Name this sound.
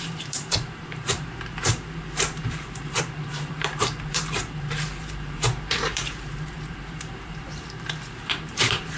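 slime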